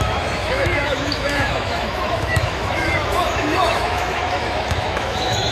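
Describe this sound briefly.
Basketball game in a large gym: a ball bouncing on a hardwood court amid players and spectators calling out, echoing in the hall.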